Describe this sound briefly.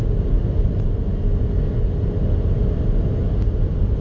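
Cabin sound of the Mercedes-Benz CLA 250's turbocharged 2.0-litre four-cylinder under full-throttle acceleration, the engine note rising and dropping back at each upshift. At high speed, up against its 210 km/h winter-tyre limiter, road and wind noise take over the engine.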